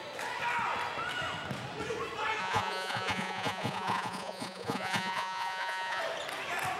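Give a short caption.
Basketball game in a gym: a ball dribbling and bouncing on the hardwood court, with players and spectators shouting.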